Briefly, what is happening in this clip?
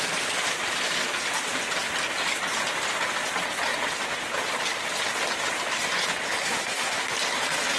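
Hail falling hard.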